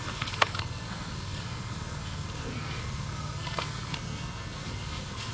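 Small outboard motor running steadily, a low drone, with a few scattered light clicks on top.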